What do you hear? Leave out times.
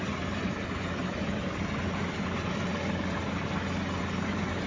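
Kubota DC-108X combine harvester's diesel engine running with a steady low drone.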